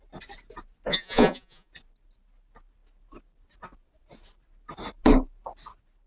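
Steel-tip darts striking a bristle dartboard: two sharp thuds about four seconds apart, with light clicks of dart handling between them.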